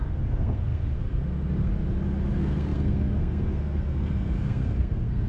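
Honda ADV160 scooter's single-cylinder engine running steadily at riding speed, with a low rumble of road noise.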